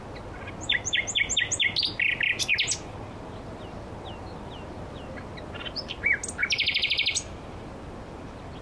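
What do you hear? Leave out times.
Common nightingale singing.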